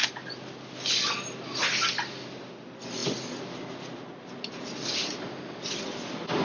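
Handling noises: about five short rustling and scraping bursts as things are moved around. Under them is a steady background hum, which gets louder near the end.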